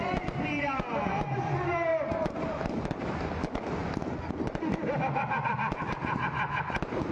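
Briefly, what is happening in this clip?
Fireworks and firecrackers going off in a rapid, continuous string of cracks and pops.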